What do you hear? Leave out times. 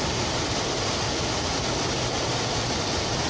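Water pouring over a small concrete weir and running down a shallow stream.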